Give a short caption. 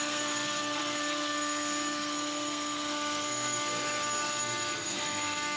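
Kit CNC router's spindle motor running steadily with a constant whine while its bit cuts into plywood.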